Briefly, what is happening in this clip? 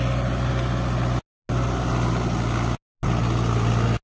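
Diesel engine of a VST Shakti MT 270 Viraat compact tractor running steadily while it drives a rotary tiller through the soil. The sound breaks off into brief silences many times, at the cuts between clips.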